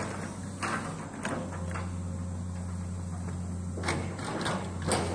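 Komatsu amphibious excavator at work: its diesel engine runs steadily, under sharp metallic clanks and creaks from the boom and bucket linkage. The clanks come a few times in the first two seconds and most loudly in the last second and a half.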